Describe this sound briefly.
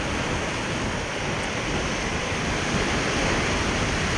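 Sea surf and waves washing in a steady rushing noise.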